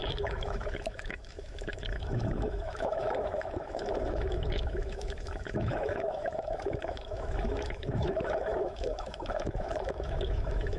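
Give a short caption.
Seawater churning and sloshing, heard through a camera held underwater: a steady, muffled rushing with occasional small knocks.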